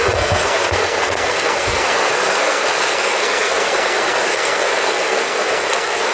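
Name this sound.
river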